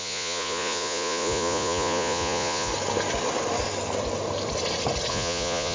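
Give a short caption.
Hot sugar syrup pouring into semolina toasted in hot oil: the mixture sizzles and splatters with a loud, steady hiss.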